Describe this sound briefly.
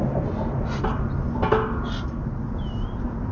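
Outdoor background noise: a steady low rumble.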